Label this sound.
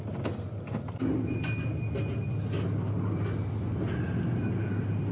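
ambient rumble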